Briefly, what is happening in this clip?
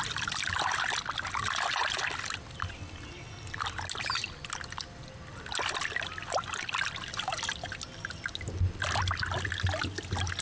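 Tilapia being washed and rubbed clean by hand in a bowl of water.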